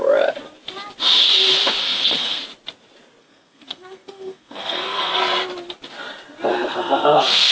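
Rotary cutter drawn along a quilting ruler through polyester fiber fill on a cutting mat, making two rasping cutting strokes, the first the louder. There is faint murmuring between them, and speech begins near the end.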